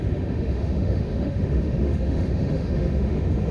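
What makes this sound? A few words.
freight train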